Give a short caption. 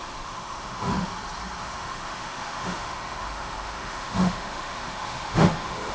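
Steam locomotive starting away: a steady hiss of steam.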